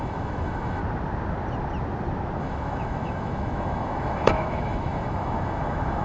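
Steady wind noise on the microphone, with one sharp click about four seconds in, the loudest thing heard.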